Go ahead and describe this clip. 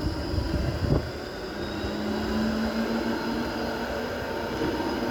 Sound effects > Vehicles
tram-samsung-12
Recording of a tram (Skoda ForCity Smart Artic X34) near a roundabout in Hervanta, Tampere, Finland. Recorded with a Samsung Galaxy S21.
outside, tramway, vehicle, tram